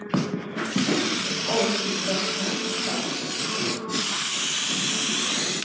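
Aerosol spray paint can spraying in a long steady hiss, starting about half a second in after a few clicks, and briefly letting up twice near the end.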